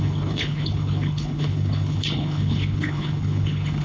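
Kitchen knife carving a roast duck, with scattered small crackles and clicks as the blade cuts through the skin and meat, over a steady low hum.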